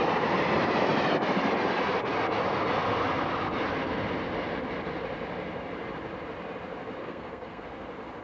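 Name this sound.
train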